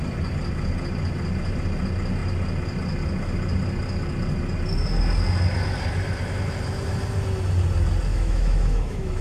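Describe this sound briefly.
Interior sound of a LiAZ 5292.22 city bus on the move: a steady low rumble of engine and road.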